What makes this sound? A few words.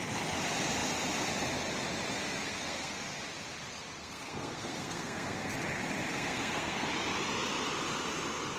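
surf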